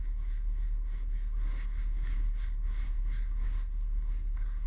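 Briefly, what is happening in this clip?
Wire loop sculpting tool scraping oil-based modelling clay in many short, quick strokes, with a steady low electrical hum underneath.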